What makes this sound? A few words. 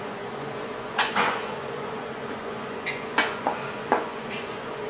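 knife chopping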